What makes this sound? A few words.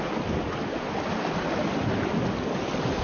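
wind and waves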